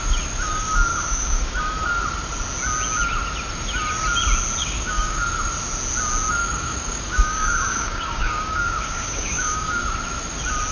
Soundscapes > Nature
Morning Ambience, Pang Ung, Thailand (March 13, 2019)
Morning recording at Pang Ung, Thailand, on March 13, 2019. Includes birds, insects and calm natural sounds near the lake.